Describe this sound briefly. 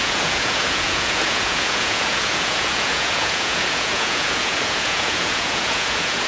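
Steady rain falling, an even hiss that holds at one level throughout.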